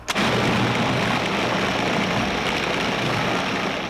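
Food processor running at full speed, its motor humming and its blade chopping a load of peppers and other vegetables into a coarse spread. Starts abruptly a moment in and winds down just before the end.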